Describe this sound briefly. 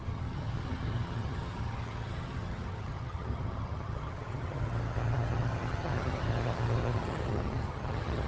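City street traffic.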